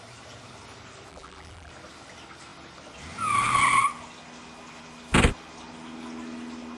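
A brief squeal lasting about a second, bending in pitch, about three seconds in; a sharp thump about two seconds later; then a low steady hum, all over a faint steady hiss.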